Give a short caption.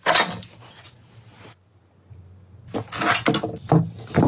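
Socket ratchet wrench clicking in several short, quick runs as bolts are undone on an old two-stroke motorcycle engine, with single clinks and knocks of metal tools and parts between.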